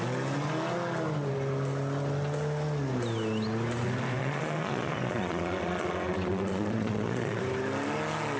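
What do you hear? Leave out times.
Several small demolition-derby cars' engines revving up and down together, loud and continuous, as the cars drive and shove about the mud.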